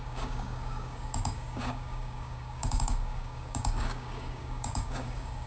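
Computer mouse clicking a few times, mostly in quick pairs like double-clicks, with a quick run of three or four clicks about two and a half seconds in, over a faint steady low hum.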